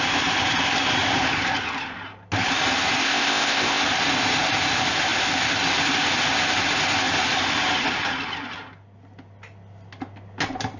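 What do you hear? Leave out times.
Aigostar food processor's motor and blades running at full power, chopping diced serrano ham, with a steady loud whirring roar.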